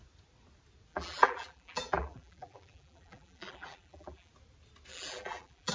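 Chef's knife slicing eggplant on a wooden cutting board: a few sharp knocks of the blade hitting the board, the loudest about a second in, with lighter ticks between them and a short rasping sound near the end.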